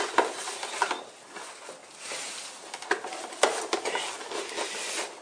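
Hard plastic pieces of a Ram truck's tow-mirror housing being handled and pressed together by hand: rubbing and scraping with several sharp plastic clicks and knocks as the cover is worked into place.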